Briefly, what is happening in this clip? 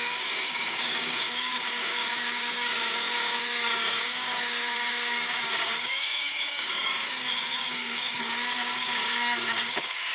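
Handheld angle grinder grinding into steel clamped in a vise: a steady, loud grinding hiss over the motor's whine.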